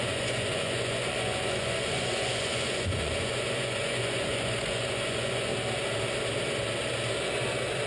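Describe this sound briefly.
Rental go-kart engines idling steadily while the karts wait in the pit lane.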